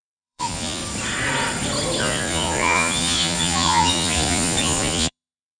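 Many wild birds chirping and calling at once, short overlapping calls over a steady high hiss. The sound starts abruptly under half a second in and cuts off abruptly near the end.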